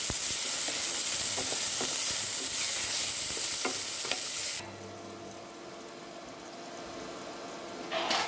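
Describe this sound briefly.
Hot oil sizzling in a nonstick pan while cumin seeds are stirred with a wooden spatula, with light scraping knocks.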